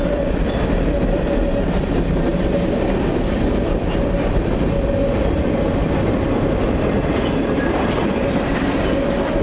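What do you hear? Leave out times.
Freight train's covered hopper cars rolling past: a steady rumble and clatter of wheels on rail, with one steady ringing tone held above it for most of the time.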